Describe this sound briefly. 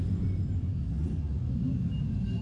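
Classic racing-car engines running at low revs as the cars roll slowly past one after another: a silver Porsche 904 first.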